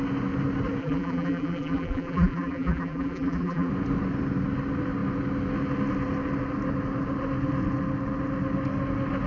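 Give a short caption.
Begode EXN electric unicycle cruising: the hub motor gives a steady whine over the tyre's rolling rumble on asphalt.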